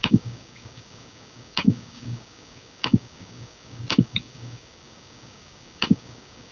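Six faint, sharp clicks a second or two apart, each a quick double tick, from clicking with a computer pointer on a laptop to open a PowerPoint file; otherwise near silence.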